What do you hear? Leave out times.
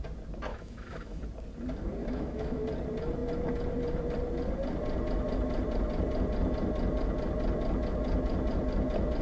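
Electric sewing machine stitching in the ditch through layered cotton fabric.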